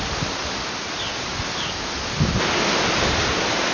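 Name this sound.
wind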